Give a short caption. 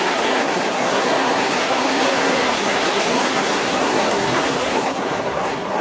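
Loaded freight cars rolling past at close range, steel wheels clattering over the rail joints.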